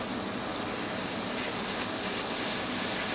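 Small handheld gas torch hissing steadily, its blue flame preheating stainless steel handles for soldering.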